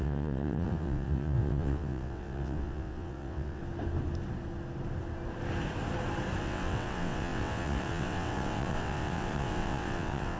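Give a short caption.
MTR M-Train electric multiple unit running through a tunnel, heard from inside the leading car: a steady rumble of wheels and motors with a constant hum.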